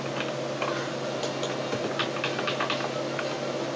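Computer keyboard keys clicking in quick little clusters of ticks, the presses of a repeated Ctrl+Z undo, over a faint steady electrical hum.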